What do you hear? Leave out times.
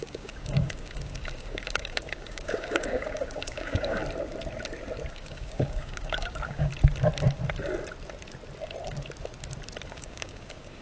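Underwater water noise heard through a camera held below the surface: muffled gurgling and sloshing, with many scattered small clicks and crackles. There are two or three louder bubbly gurgling spells.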